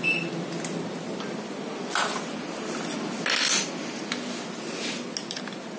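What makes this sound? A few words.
TV beeps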